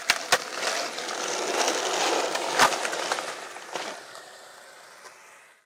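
Skateboard wheels rolling on concrete, with two sharp clacks within the first second and one loud board impact just before three seconds in. The rolling fades away and then cuts off abruptly near the end.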